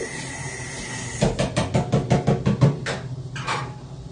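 A steady hiss that cuts off about one and a half seconds in, followed by a quick run of sharp clicks and knocks, a couple more coming later: kitchen handling noise during cooking.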